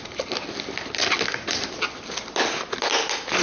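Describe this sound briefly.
Small cardboard box being opened by hand: flaps scraping and crinkling.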